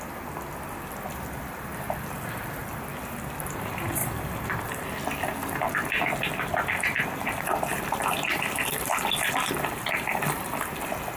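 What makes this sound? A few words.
simmering soup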